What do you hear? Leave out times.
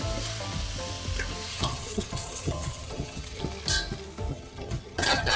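Curry paste frying and sizzling in a non-stick pot while a spoon stirs and scrapes it, with frequent sharp clicks of metal against the pot.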